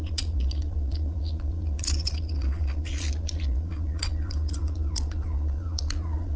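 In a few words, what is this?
LEGO bricks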